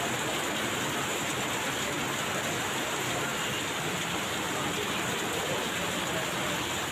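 Torrential rain pouring steadily onto wet paving and parked motorbikes and cars.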